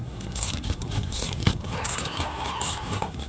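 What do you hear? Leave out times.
Hand socket ratchet clicking in short strokes while a brake caliper bracket bolt is tightened down.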